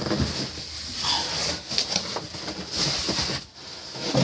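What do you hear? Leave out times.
Large cardboard shipping box being handled and pulled open.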